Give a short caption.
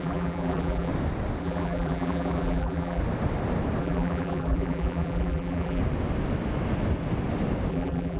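Ocean surf breaking and washing in as a steady, unbroken rush, mixed with wind rumbling on the microphone.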